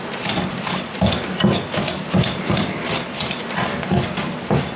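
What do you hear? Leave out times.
Wire balloon whisk beating a stiff butter-and-sugar mixture in a glass mixing bowl.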